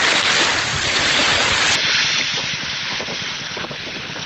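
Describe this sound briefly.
Outdoor beach ambience.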